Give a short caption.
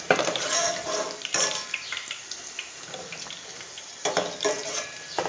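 A perforated stainless steel skimmer scraping and clinking against a stainless steel pot as it scoops fried chicken pieces out of hot oil. The strikes come irregularly, several times, some with a short metallic ring, over a light sizzle of the oil.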